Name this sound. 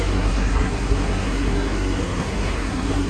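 car engine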